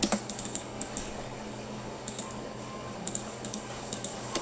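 Computer mouse and keyboard clicks, a few sharp clicks at a time in small irregular clusters, over a steady low electrical hum.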